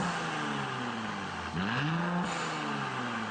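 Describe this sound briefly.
Mercedes-Benz C400's twin-turbo V6 free-revving at standstill through an Fi Exhaust valved exhaust: a series of short throttle blips, each rising and falling in pitch, with the exhaust valves closed.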